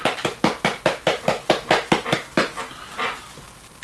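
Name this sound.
spice shaker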